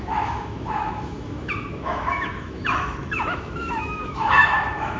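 A litter of very young Shih Tzu puppies, eyes just opened, whimpering and squeaking. It is a string of short high-pitched cries, many falling in pitch, coming thickest in the middle with the loudest cry a little after four seconds in.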